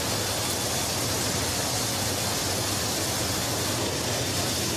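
Steady rush of airflow and turbofan engine noise at the open paratroop door of a C-17 Globemaster III in flight, with a constant low hum beneath.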